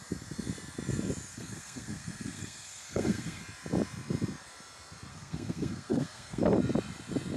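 Flyright 12-bird rotary decoy machine spinning, its small electric motor giving a steady whir, under irregular low rumbling bursts that are loudest about three seconds in and again near the end.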